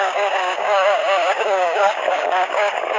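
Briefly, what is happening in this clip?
Chainsaw cutting into a wooden log, its sound sped up with the footage so the engine note is pitched high and swoops up and down rapidly as the throttle is worked.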